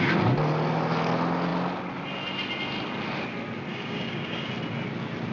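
A car door shuts with a sharp click, then a taxi's engine revs up, rising in pitch as the cab pulls away, and settles into steady running with road noise.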